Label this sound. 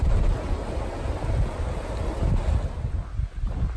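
rapids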